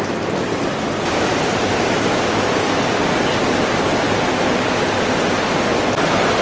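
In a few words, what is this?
water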